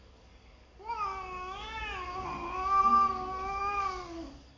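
A domestic cat giving one long, wavering yowl that starts about a second in and lasts about three and a half seconds, growing loudest toward the end: a warning yowl in a standoff between two cats.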